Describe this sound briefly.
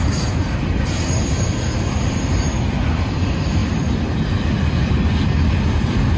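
Double-stack intermodal well cars rolling past on steel rails: a steady, loud low rumble of wheels and cars, with a few brief high-pitched wheel squeals.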